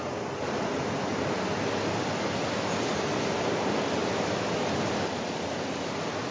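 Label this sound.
ambient noise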